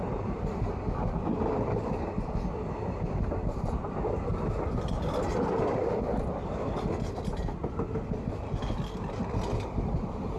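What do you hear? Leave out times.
ICF passenger coaches of a diesel-hauled express rolling past close by, wheels clicking rhythmically over rail joints in a steady clickety-clack.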